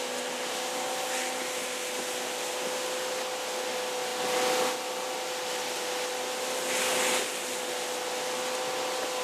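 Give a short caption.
MasterCraft ski boat running at steady towing speed: its engine drone holds one even tone over the rush of the wake water and the wind.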